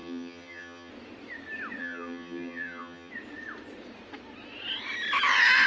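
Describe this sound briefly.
Red junglefowl rooster crowing several times.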